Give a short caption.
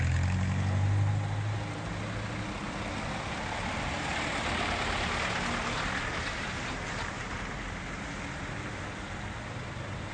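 Diesel engines of light box trucks running as the trucks crawl one after another through deep flood water on the road.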